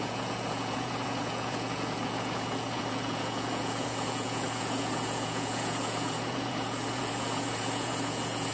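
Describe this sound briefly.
Drill press running steadily with a wire wheel spinning in its chuck, a steady hum over a hiss, as a bolt's threads are held against the wire wheel to scrub off old thread locker.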